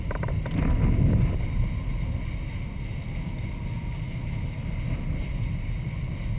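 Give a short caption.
Wind rushing over a microphone carried aloft on a kite, a low rumbling noise that swells and eases in gusts.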